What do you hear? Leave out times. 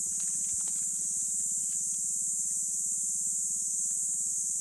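Steady high-pitched insect drone from the forest, with faint scattered clicks and rustles from a Komodo dragon swallowing a wild boar carcass.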